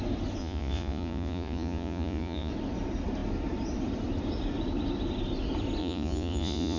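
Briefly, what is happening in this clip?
Low, steady rumble of distant diesel locomotives on an approaching freight train, growing gradually louder, with songbirds chirping and two short trills over it.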